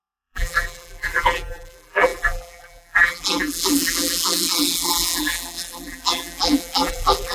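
Spatula scraping and clicking against a wok while chopped onion, shallots and garlic fry in oil with a light sizzle. The sound drops out to silence briefly near the start and twice more.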